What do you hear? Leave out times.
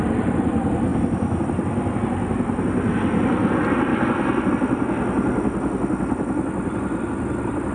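Boeing CH-47 Chinook tandem-rotor helicopter coming in low and hovering to land, its twin rotors and turbine engines making a steady, rapidly pulsing rotor noise.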